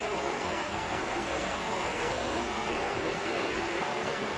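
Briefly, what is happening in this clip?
Steady background hum and hiss, even throughout.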